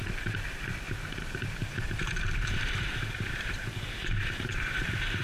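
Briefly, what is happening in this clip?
Downhill mountain bike running fast over a loose slate-and-gravel trail: a steady rumble from the tyres on stones, with frequent knocks and rattles from the bike, heard through a helmet-mounted camera.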